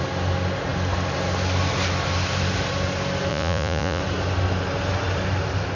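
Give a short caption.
Komatsu PC240LC-10 excavator's Stage 3B diesel engine running steadily under hydraulic load as the long boom lifts the bucket out of the water, with a thin steady whine over the engine drone.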